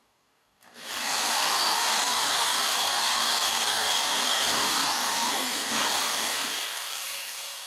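Corded electric drill with a 13/32-inch bit boring through 3/4-inch PVC pipe, running steadily. It starts about half a second in and tapers off near the end.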